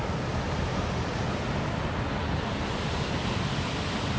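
Waterfall rushing: a steady, even noise of falling water.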